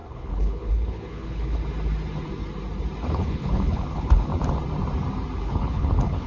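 Car cabin road noise while driving: a steady low rumble of tyres on wet, slushy pavement, with a few light knocks in the second half.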